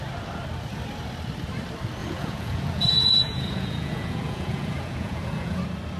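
A motorcade of cars and police motorcycles passes with a steady low engine and traffic rumble. About three seconds in comes one short, shrill whistle blast, the loudest sound.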